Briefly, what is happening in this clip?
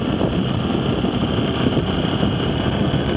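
Motorcycle riding at road speed, heard from onboard.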